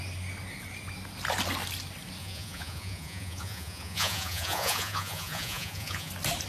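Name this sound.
water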